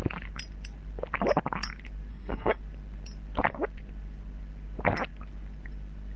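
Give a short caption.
Close-miked crunching bites and chewing at the mouth.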